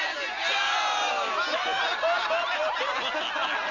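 A group of voices laughing together, many chuckles and snickers overlapping one another.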